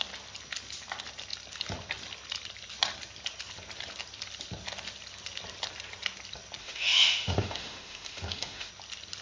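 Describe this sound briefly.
A wooden spoon slowly stirring thick, simmering lentil dal in a metal pot, with faint scrapes and taps against the pot.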